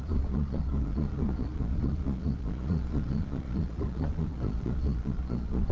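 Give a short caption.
Heritage passenger train running along the line behind a small saddle-tank steam locomotive: carriage wheels rumbling and clicking over the rail joints, with steam hissing from the engine.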